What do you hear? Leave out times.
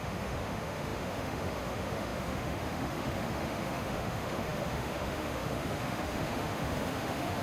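Rushing mountain creek tumbling over boulders.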